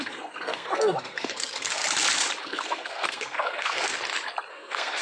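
Shallow, muddy swamp water splashing and sloshing irregularly as a person wades through it and gropes for fish.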